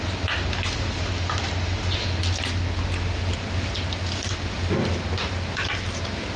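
Chocolate-coated almonds popping out of a mould and dropping onto a stainless steel table: scattered light clicks and taps, a few to a second. A steady low hum runs underneath.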